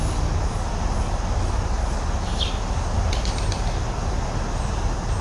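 Steady low outdoor background rumble with faint high-pitched chirping and a couple of light clicks about three seconds in.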